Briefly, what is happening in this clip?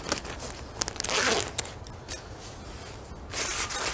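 Footsteps crunching and rustling through dry leaves and brush in uneven bursts, with a few sharp snaps.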